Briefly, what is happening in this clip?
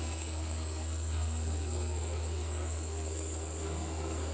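Baker 3665D portable bandsaw mill running steadily, its band blade cutting along a log.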